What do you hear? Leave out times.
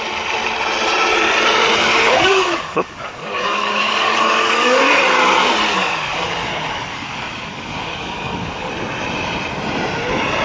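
Radio-controlled jet-drive boat's motor whining over a rushing hiss, its pitch rising and falling as the throttle is opened and eased off. A single sharp knock.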